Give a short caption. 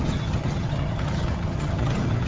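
Bus interior while the bus drives along: a steady low engine and road rumble with a faint steady whine and scattered rattles of fittings.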